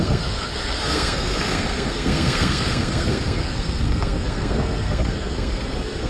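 Breaking surf with heavy wind buffeting the microphone: a loud, continuous rush of water with a rumbling low end.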